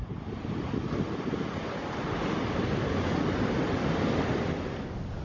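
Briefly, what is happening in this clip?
Ocean surf washing onto a sandy, rocky beach, a steady rush of breaking waves with wind buffeting the microphone.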